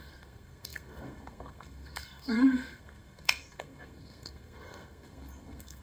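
Close mouth sounds of someone chewing soft, cream-filled garlic cheese bread: scattered wet clicks and smacks. Near the middle comes a short voiced sound from the chewer, then a sharp smack.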